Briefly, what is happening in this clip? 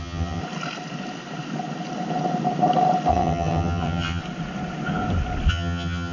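Steady motor hum of a distant boat over wind rumbling on the microphone.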